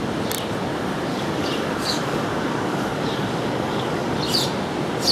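Steady rush of the flooded South Platte River's fast-moving water. Over it a bird calls in short, high chirps several times, the loudest near the end.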